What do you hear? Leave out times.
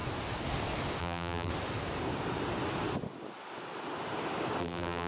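Rough ocean surf breaking and washing up a sandy beach among rocks, a continuous rushing wash with brief lulls, under wind buffeting the microphone. The heavy surf comes ahead of a hurricane passing offshore.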